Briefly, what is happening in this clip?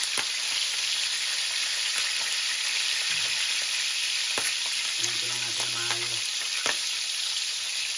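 Bangus (milkfish) slices frying in very hot oil in a pan. The sizzle starts suddenly as the fish goes in and runs on as a dense hiss, with scattered pops of spattering oil.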